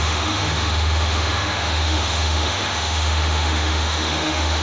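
Steady aircraft noise on the flight line: a continuous low drone under an even rushing noise, with a faint steady whine above it.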